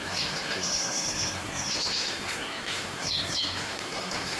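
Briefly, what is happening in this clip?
Birds chirping in short, repeated high calls throughout, over a faint steady hiss of light rain.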